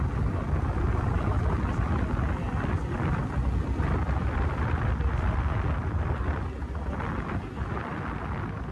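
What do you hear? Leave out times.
Wind buffeting a phone microphone on a moving motorcycle, a loud steady rumble with the bike's engine and road noise underneath.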